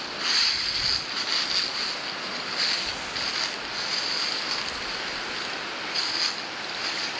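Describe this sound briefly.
Shallow river rushing over rocks.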